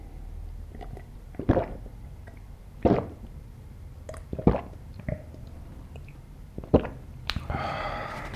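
Close-miked gulps of cola swallowed from a glass mug: four or five sharp swallows about a second and a half apart, then a longer noisy, breathy sound near the end.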